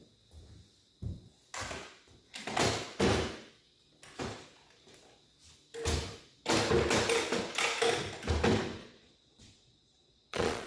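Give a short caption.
Irregular knocks, clunks and short scrapes of tools and a steel-framed rolling tool table being handled.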